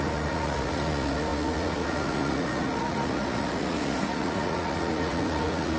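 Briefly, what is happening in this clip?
Nicolas self-propelled modular transporter running steadily as it drives under load with a ship section, a constant mechanical hum made of several steady tones.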